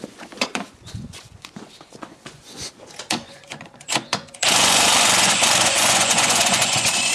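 A few light clicks and knocks, then a cordless impact wrench hammering for about three seconds on a tight 17 mm rear brake caliper carrier bolt, starting a little past halfway and cutting off sharply.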